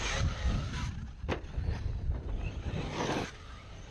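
RC monster truck driving hard over loose dirt: bursts of tyre and gravel hiss over a low rumble, with one sharp knock about one and a half seconds in. A last burst comes a little after three seconds, then the sound drops off as the truck goes airborne.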